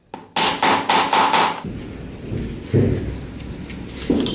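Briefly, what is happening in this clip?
A quick run of about five sharp, ringing taps.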